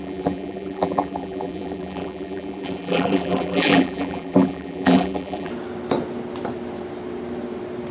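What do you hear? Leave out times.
Diagonal cutters clicking, clinking and scraping against the hinge pins on a KitchenAid A9 coffee mill's housing while trying to work out pins that stay stuck.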